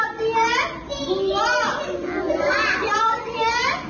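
Young children's voices, several of them talking and calling out together.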